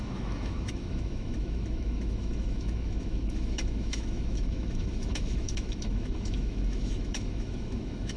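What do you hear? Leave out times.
Car driving slowly, heard from inside the cabin: a steady low engine and road rumble, with occasional light clicks and rattles.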